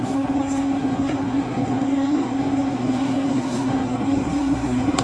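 A steady machine hum at one constant pitch, with a few faint clicks.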